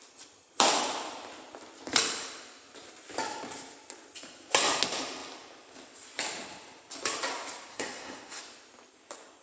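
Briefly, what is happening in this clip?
Badminton rackets striking a shuttlecock back and forth in a singles rally.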